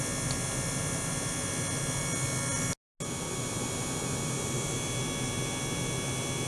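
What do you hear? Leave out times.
Steady electrical hum with a cluster of steady high whining tones from an ultrasonic oscillator and probe setup running in a water tank.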